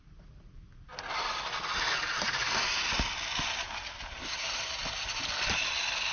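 WPL D12 RC truck setting off about half a second in, its battery-powered electric motor and gearbox running at full throttle with a steady, noisy whir and its tyres rolling on rough concrete.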